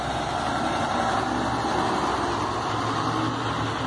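Diesel engine of a Volkswagen city bus running as the bus pulls slowly past at close range: a steady engine drone.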